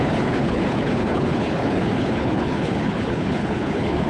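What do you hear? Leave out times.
Indian Railways passenger train hauled by a WAP7 electric locomotive rolling past along the platform line.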